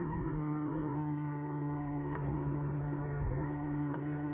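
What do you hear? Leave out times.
Motor of a small wooden boat running steadily under way: one continuous low drone whose pitch wavers slightly, dipping and recovering near the three-quarter mark. Brief sharp knocks and cracks come and go over it.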